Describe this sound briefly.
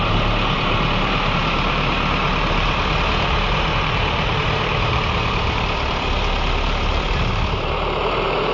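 Farm tractor engine running steadily.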